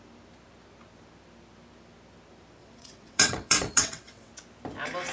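Metal kitchen utensils clattering against a stainless steel mixing bowl: three sharp clanks in quick succession a little past halfway, after a quiet stretch.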